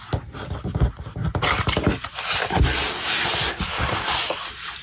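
Sheets of scrapbook paper rustling and sliding as a stack is handled and leafed through, with a few soft knocks, the loudest a dull thump a little past halfway.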